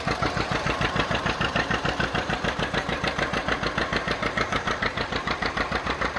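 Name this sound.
tractor engine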